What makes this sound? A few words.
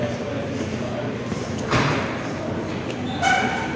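wind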